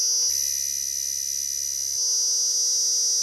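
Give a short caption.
Cicada singing.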